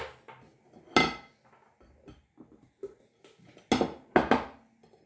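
A plate and a knife knocked and set down on a stone countertop: a series of sharp clatters, the loudest a little over half a second in and a close pair about three and a half seconds in, as a flan mould is covered with the plate and turned out.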